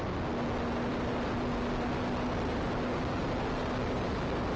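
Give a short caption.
Radio-controlled model airplane's engine and propeller running steadily at speed, heard from a camera mounted on the plane, with heavy wind rush over the microphone.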